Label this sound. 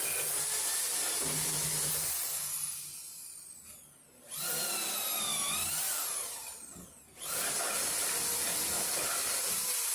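power drill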